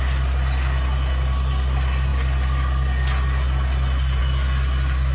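DTHR-300 truck-mounted down-the-hole water well drilling rig running steadily while drilling: a heavy engine drone under the hiss and splatter of compressed air blowing water and cuttings up out of the borehole.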